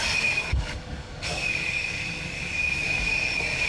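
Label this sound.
vacuum cleaner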